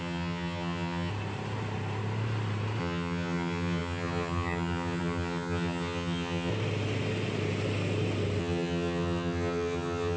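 Concrete mixer truck's diesel engine running steadily as the heavily loaded truck climbs very slowly uphill, a low even drone that gets a little louder as it draws close and passes.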